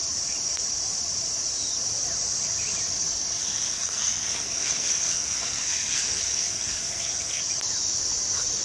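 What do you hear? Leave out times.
Steady high-pitched insect chorus droning without a break.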